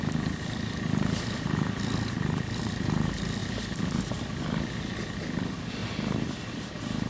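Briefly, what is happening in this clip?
Russian Blue cat purring steadily, a low pulsing rumble, while its belly and chest are massaged by hand.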